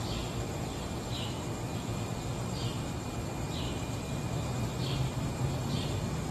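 A short, high chirp repeats about once a second, likely a night-calling insect or small animal, over a steady low hum.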